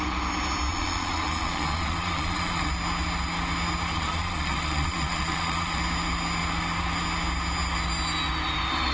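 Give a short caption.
BAC Strikemaster's single Rolls-Royce Viper turbojet heard from inside the cockpit, running steadily and loud.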